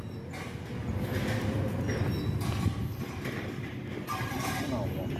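Outdoor city ambience: a steady low rumble of background noise, with faint voices about four and a half seconds in.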